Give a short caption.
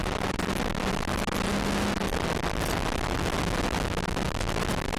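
Onboard sound of a Skip Barber race car's engine running at high revs under way, very loud and distorted.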